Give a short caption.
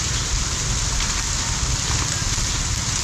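Steady rain falling on bamboo leaves.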